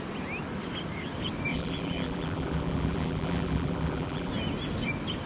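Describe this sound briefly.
Steady outdoor background noise of wind and water.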